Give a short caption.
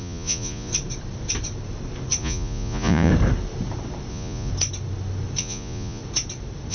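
Grooming scissors snipping a dog's coat.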